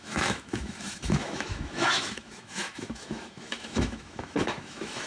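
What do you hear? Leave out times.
Corrugated cardboard shipping box being handled and opened: flaps scraping and bumping, with irregular rustles and knocks.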